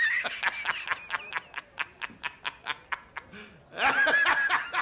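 A man laughing hard, a high-pitched laugh in quick, even pulses, about five a second. A second loud outburst comes about three and a half seconds in.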